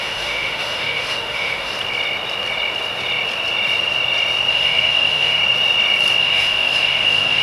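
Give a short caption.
Night insects calling: one high, steady, unbroken trill.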